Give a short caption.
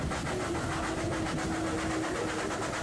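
A 1911 Stanley Model 85 30 hp steam car running under load up a hill, heard from on board.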